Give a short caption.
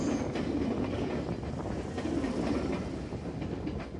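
Izukyu 8000 series electric train (ex-Tokyu 8000 series) passing close by.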